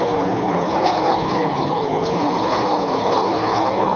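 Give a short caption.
A field of 410 sprint cars racing on a dirt oval: several methanol-fuelled V8 engines run loud and without a break, their overlapping pitches rising and falling as the cars go around the track.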